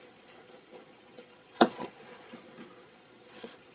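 Hands handling small metal parts on a wooden workbench: faint ticks and touches, with one sharp click a little under two seconds in, a softer one just after, and a brief soft rustle near the end.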